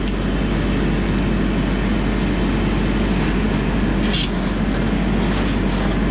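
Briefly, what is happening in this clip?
JCB 4CX backhoe loader's diesel engine running steadily, close up, while the hydraulics swing and move the backhoe arm and bucket. A few brief knocks stand out over the engine.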